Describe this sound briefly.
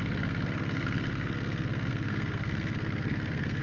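Single-cylinder diesel engine of a two-wheel walking tractor running steadily as it pulls a loaded trailer through mud.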